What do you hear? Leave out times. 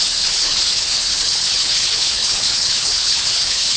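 Steady, even hiss of a shallow rainforest stream and forest ambience, unchanging throughout, with no distinct calls or footsteps standing out.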